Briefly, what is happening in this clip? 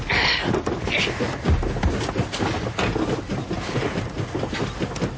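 Rattling and knocking of a railway goods wagon on a train.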